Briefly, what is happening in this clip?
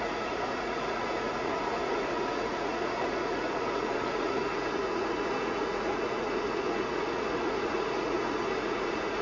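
Cartridge gas blowtorch burning steadily, its flame a continuous rushing hiss as it heats a brass rod.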